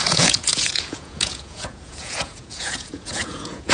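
Crinkling and rustling of freshly peeled blue painter's tape and a gloved hand on the engine's cut crankshaft during the first second, then faint scattered handling clicks, and two loud rustling bumps near the end.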